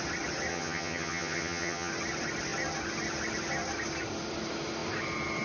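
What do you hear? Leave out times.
CNC router spindle running steadily with a constant whine while a small drill bit bores a row of holes in wood, the sound changing as the bit plunges and lifts.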